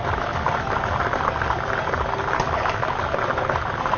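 Lottery draw machine mixing its plastic balls in a clear globe: a dense, steady rattle of balls clattering against each other and the walls as they are mixed before the next ball is drawn.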